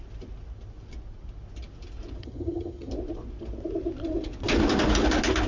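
Domestic pigeons cooing softly in a loft, the low cooing rising about two and a half seconds in. Near the end a sudden, louder patch of rustling noise with many quick clicks comes in.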